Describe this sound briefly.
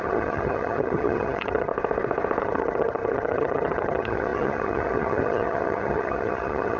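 Fast stream water rushing past an underwater camera, heard as a dense, rapid crackling rattle.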